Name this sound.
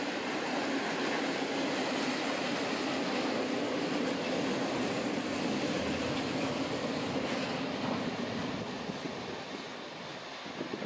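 freight train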